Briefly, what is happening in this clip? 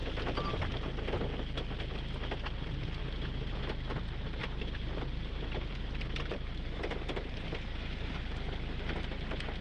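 Steady rain falling, with many sharp raindrop taps close by, over the even rush of muddy runoff flowing across rock ledges.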